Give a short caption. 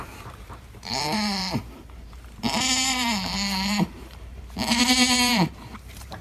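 Alpine goats bleating.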